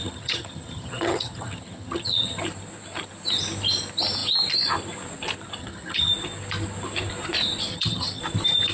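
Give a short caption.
Close-up wet chewing, lip smacks and clicks of someone eating spaghetti by hand, with small birds chirping repeatedly in short high calls throughout.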